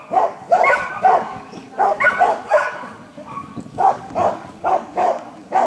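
A dog barking repeatedly, about two barks a second, in quick runs of two or three with short pauses between them.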